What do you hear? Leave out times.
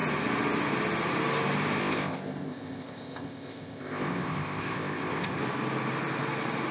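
Nissan Diesel FE6 six-cylinder diesel of a 1990 RM city bus, heard from inside the cabin, pulling hard and revving high in each gear.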